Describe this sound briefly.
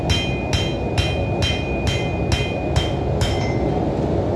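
Hand hammer striking red-hot steel on an anvil, forging a knife blank from heavy-machinery flange steel.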